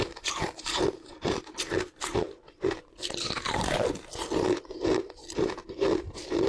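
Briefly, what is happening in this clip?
Close-up crunching of chunks of pale green ice being bitten and chewed.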